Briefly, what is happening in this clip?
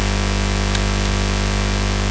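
Steady low electrical hum with hiss, the background noise of the recording setup.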